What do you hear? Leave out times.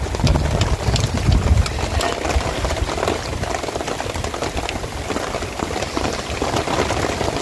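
Gusty wind rumbling on the microphone, rising and falling.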